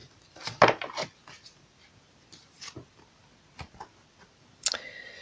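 Oracle cards being handled as a card is drawn and turned up: scattered soft clicks and taps of card stock, with a sharper click about four and a half seconds in.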